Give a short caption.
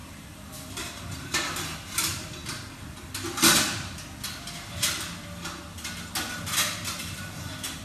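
Kitchen work noises: a string of irregular clatters and knocks.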